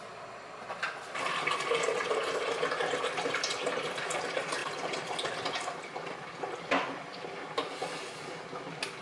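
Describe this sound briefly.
Liquid splashing and running at a Mr. Coffee drip coffee maker, with sharp clinks of a metal spoon stirring in a ceramic mug. After a sudden cut, a quieter steady hiss from a handheld garment steamer follows.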